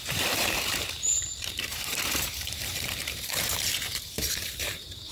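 Dry leaf litter rustling and crackling in irregular bursts as hands dig around and pick mushrooms from the forest floor, with one short high chirp about a second in.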